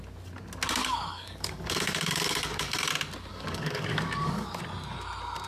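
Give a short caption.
Playskool Home Crew Dusty toy vacuum making a rapid buzzing, clicking rattle in bursts.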